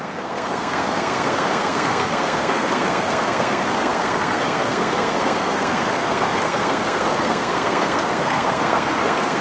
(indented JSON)
{
  "title": "白鮑溪, Shoufeng Township - sound of water streams",
  "date": "2014-08-28 11:58:00",
  "description": "sound of water streams, The weather is very hot\nZoom H2n MS+ XY",
  "latitude": "23.89",
  "longitude": "121.51",
  "altitude": "74",
  "timezone": "Asia/Taipei"
}